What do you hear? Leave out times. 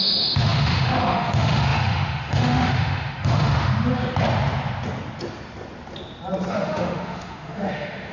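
A basketball being dribbled on a gym floor, each bounce a sharp thud echoing in the hall, at an uneven pace, with short high sneaker squeaks from players moving on the court.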